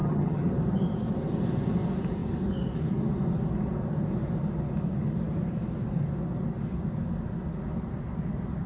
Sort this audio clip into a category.
Soundscapes > Urban